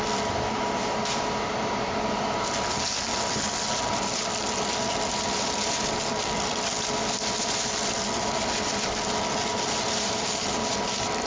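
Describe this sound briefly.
Steady machine hum with a high, even tone, typical of kitchen equipment running.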